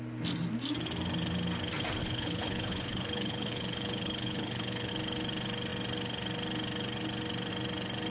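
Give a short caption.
Steady machine-like hum with several held high and low tones.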